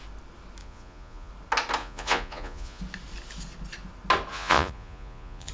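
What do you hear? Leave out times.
Handling a portable SSD and its USB cable at a desktop PC tower.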